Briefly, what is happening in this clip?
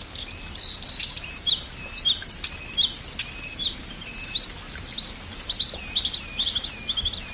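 Jongkangan birds chattering in a continuous stream of quick, high chirps and trills, over light rain dripping onto water.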